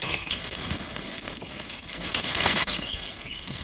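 Footsteps crunching through dry fallen leaves and snapping small twigs on the forest floor, an irregular run of sharp crackles and rustles.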